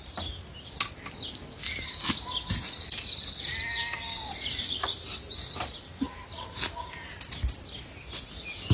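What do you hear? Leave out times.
Willow rods rustling and clicking against the stakes as they are woven into a wattle fence, in scattered short bursts. A few short arching animal calls sound in the background.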